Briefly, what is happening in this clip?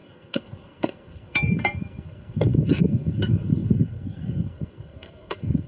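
Stones clicking against one another and scraping in loose rocky soil as a person digs and sorts rocks by hand with a small tool. Scattered sharp clicks.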